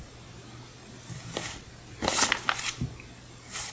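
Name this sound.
paper money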